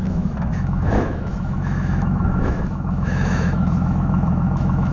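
Honda Valkyrie's liquid-cooled 1500cc flat-six engine running steadily under way, a loud, even low note.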